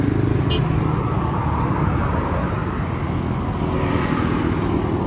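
Steady road traffic noise from passing cars and motorcycles, with a short click about a second in.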